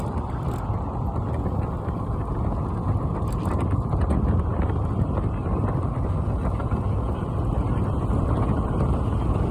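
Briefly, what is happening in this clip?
Steady rushing wind and road noise from a vehicle driving at speed along a highway, heard from inside with the side window open.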